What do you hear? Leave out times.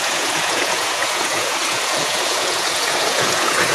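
Small stream of water running and trickling, a steady rush of water.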